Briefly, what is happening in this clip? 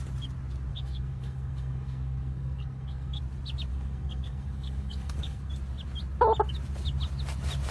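Baby chicks peeping over and over in short high notes while brooding under a hen, over a low steady hum.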